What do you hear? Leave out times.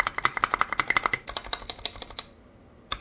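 Custom 60% mechanical keyboard (Tealios v2 linear switches, clipped and lubed stabilizers) with its spacebar and other stabilized keys pressed in quick succession.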